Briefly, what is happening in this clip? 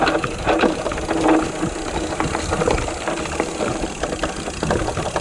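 Mountain bike clattering and rattling continuously as it rolls over a rough, rocky trail, with many small knocks from the frame and parts.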